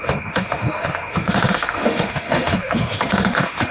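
Manual transformer coil winder turning, clicking and rattling in quick irregular clusters as enamelled copper wire is wound onto the bobbin, over a faint steady high whine.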